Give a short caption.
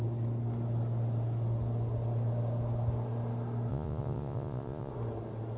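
A vehicle engine running steadily, a low even hum.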